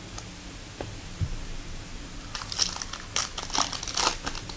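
Foil wrapper of a trading card pack being torn open and crinkled: a burst of crackly rustling from about two and a half seconds in until near the end, after a few faint ticks.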